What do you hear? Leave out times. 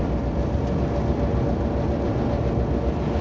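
EMD GP9 diesel-electric locomotive running steadily under way, heard from its cab: the 16-cylinder 567 diesel engine with a steady hum over it, and the wheels rolling along the rails.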